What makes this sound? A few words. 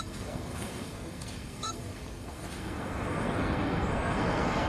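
patient monitor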